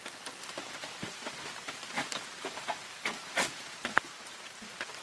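Rain falling on broad banana leaves: a steady patter with many irregular sharp taps of drops hitting the leaves.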